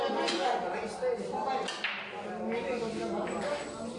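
Pool break shot in 10-ball: the cue ball smashes into the racked balls with a sharp crack, followed by more hard clacks of balls hitting each other and the cushions, about half a second and two seconds in.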